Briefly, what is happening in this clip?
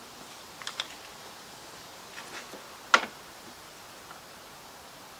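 A few scattered light clicks and taps of someone handling a stopped Lister B stationary engine's fittings.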